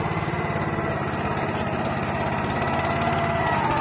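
Swaraj Code mini tractor's small petrol engine running steadily under load as it pulls a tined cultivator through the soil, with an even, fast engine beat and a thin steady whine above it.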